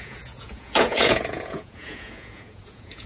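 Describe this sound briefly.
A metal tin's lid being worked off by hand.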